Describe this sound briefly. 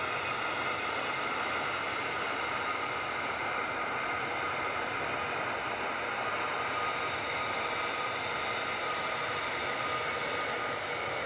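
Bombardier Challenger business jet taxiing, its rear-mounted jet engines giving a steady whine at low power, with several high whistling tones that drift slightly in pitch.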